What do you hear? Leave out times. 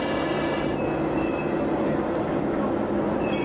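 Steel locomotive wheels squealing against the rails as a slowly moving train rolls along the yard track, over a steady low engine drone.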